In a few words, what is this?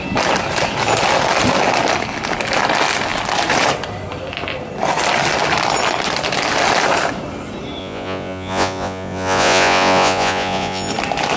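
plastic bag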